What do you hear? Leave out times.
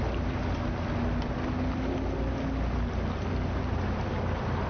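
Whole chickens deep-frying in a commercial fryer: hot oil bubbling and sizzling in a steady rain-like hiss.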